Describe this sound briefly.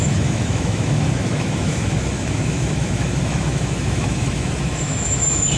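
Steady low background rumble.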